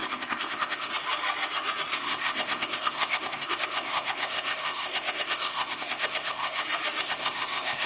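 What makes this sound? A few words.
hand mixer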